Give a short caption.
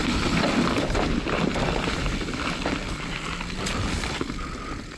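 Mountain bike riding down a dirt singletrack: tyres rolling over dirt and pine needles, with frequent rattles and knocks from the bike over bumps.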